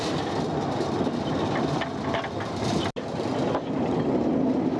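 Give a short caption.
Narrow-gauge mine railway train running on its track, a steady rumbling rattle with frequent sharp clicks and knocks from the wheels and cars.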